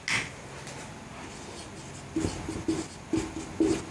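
Marker pen writing on a whiteboard: a run of short, squeaky strokes, roughly two a second, starting a little past halfway. A single brief click comes about a quarter second in.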